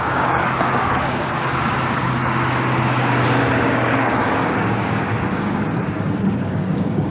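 A car driving slowly: a steady engine hum under even road and traffic noise.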